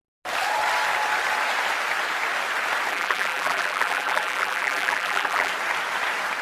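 Crowd applause that cuts in abruptly from silence about half a second in and carries on steadily.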